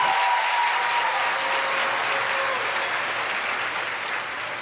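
Crowd applauding and cheering with a few whistles as a marching band's final chord cuts off, the last held notes dying away in the first couple of seconds; the applause then slowly fades.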